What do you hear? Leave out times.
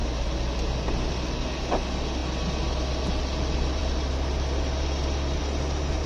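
Inside the cabin of a Citroën XM driving on a wet road: steady engine and tyre drone.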